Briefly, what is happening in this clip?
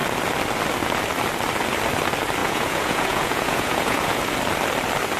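Heavy rain falling steadily: a dense, even hiss of rain with no letup.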